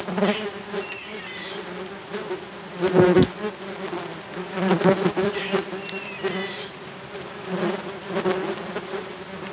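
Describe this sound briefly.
Yellow jackets buzzing around a phone's microphone: a steady low wingbeat hum that swells loudly each time one flies close, with occasional sharp clicks.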